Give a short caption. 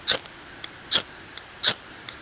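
Ferrocerium rod (fire steel) scraped with the sharp-edged spine of a small scandi-ground neck knife.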